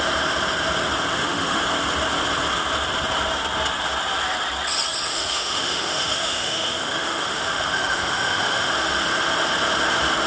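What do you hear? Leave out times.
Racing go-kart engine running under throttle, heard from the kart's own onboard camera, its note rising and falling through the corners over a loud steady rush of wind and vibration noise.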